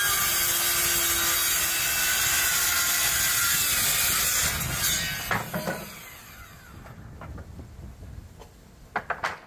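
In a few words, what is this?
circular saw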